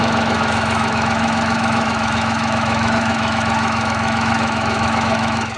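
Tata Punch's 1.2-litre three-cylinder petrol engine idling steadily, heard close up with the bonnet open: a steady hum that drops away just before the end. It is a BS6 Phase 1 engine with about 10,000 km on it.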